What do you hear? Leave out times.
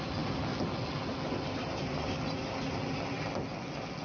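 Rock crusher running and crushing stone: a steady mechanical din full of clattering and grinding rock.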